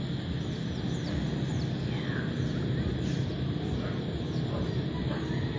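Steady low outdoor rumble, with a few faint, short, falling bird chirps over it.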